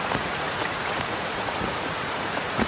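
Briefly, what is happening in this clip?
Steady rain falling on open water and grass, an even hiss dotted with many small, scattered drop taps.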